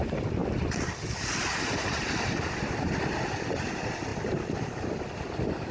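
Wind buffeting the microphone in gusts, over the wash of small waves at the water's edge. A sharp click about a second in.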